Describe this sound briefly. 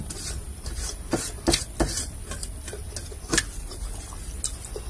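Eating rice by hand from a steel plate: chewing and lip smacks close to the microphone, with fingers pressing and scraping rice on the metal plate, a run of irregular small clicks and smacks.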